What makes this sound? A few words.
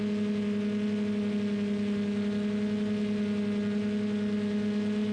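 hum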